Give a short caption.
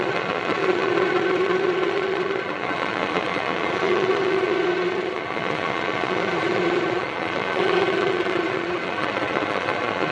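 Wood lathe running steadily, with a tool or abrasive rubbing against the spinning wooden spindle.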